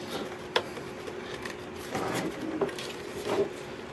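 Light clicks and handling rattle of hard plastic parts as a fan's clip mount is screwed onto its back, with one sharper click about three-quarters of a second in.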